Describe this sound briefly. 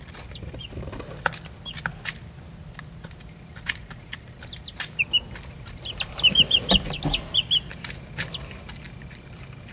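Barred Rock chicks peeping in several runs of quick, short, high cheeps, over frequent small taps and rustles from the chicks pecking and scratching in wood shavings.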